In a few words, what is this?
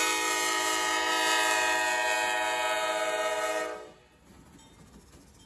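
train horn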